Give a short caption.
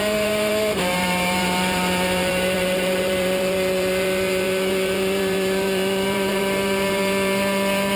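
Top Race Junior race car's engine heard from inside the cockpit under hard acceleration. The pitch climbs steadily and drops sharply at three gear upshifts in the first two thirds.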